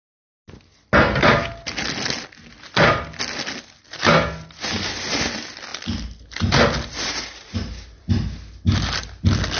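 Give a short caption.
Plastic ice cream bar wrappers crinkling and tearing as they are pulled open by hand, with scattered sharp thunks.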